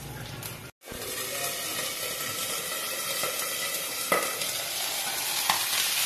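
Garlic, whole dried red chillies, mustard seeds and cumin sizzling in hot oil in a frying pan, a spice tempering for dal. The sound drops out briefly about half a second in, then the sizzle runs on steadily with a few light knocks.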